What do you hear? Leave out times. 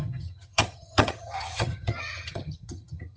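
Irregular clicks, taps and light plastic rattling from hands fitting an H4 halogen headlight bulb into the back of a car's headlight housing, with a low rumble coming and going underneath.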